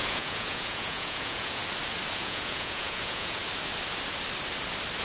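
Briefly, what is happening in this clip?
Loud, steady static-like hiss spread evenly from low to very high pitch.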